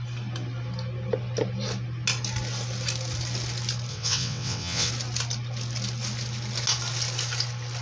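Eating Coco Crunch cereal: a metal spoon clicking and scraping in a bowl, with the crunch of the cereal, as a run of small irregular clicks with one sharper click near the end. A steady low hum lies underneath.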